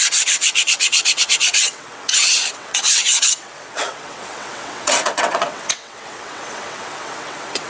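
Flat file rasping across the cast mating face of a Carter six-screw mechanical fuel pump housing, truing the surface flat: a quick run of short, even strokes, about seven a second, then two longer strokes and a few more. A sharp click comes about five and a half seconds in.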